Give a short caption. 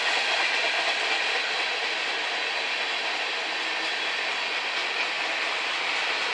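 Freight train cars rolling past: a steady noise of steel wheels running on rail, with a wheel clatter.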